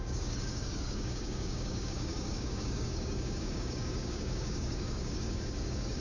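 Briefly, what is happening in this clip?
Helicopter engine and rotor heard from inside the cabin: a loud, steady low drone.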